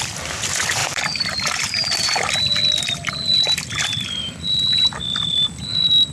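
A bird calling a run of about ten short, high whistled notes, about one every half second, alternating slightly higher and lower with some falling at the end; the anglers call it the 'kuik' bird.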